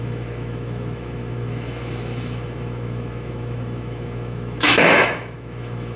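A compound bow fired once, about four and a half seconds in: a sharp snap of the string and limbs on release, with a short ringing tail, over a steady low hum.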